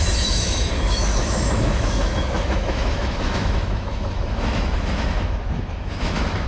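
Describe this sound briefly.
Freight cars loaded with empty garbage containers rolling past close by, steel wheels running steadily on the rails.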